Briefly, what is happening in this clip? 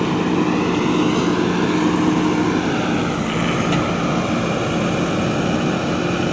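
JCB 3DX backhoe loader's diesel engine running steadily as the backhoe arm works.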